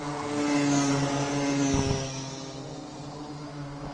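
Small two-stroke engines of Micro-class racing karts running at speed on the track, a steady buzz that swells about a second or two in as karts pass and then fades.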